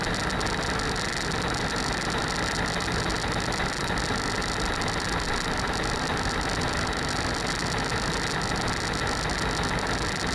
most of the laptops in the office have a serious millage on their parts and processed a lot of data. cooling fans are worn out and rattle terribly.
Poznań, Poland